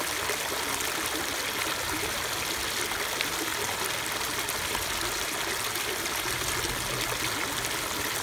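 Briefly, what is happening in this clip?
Small stream of water splashing down over mossy rocks into a foaming pool: a steady, unbroken rush and splash, mostly in the higher register.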